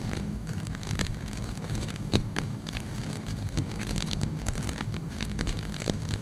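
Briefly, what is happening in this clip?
Safety matches burning in a pile.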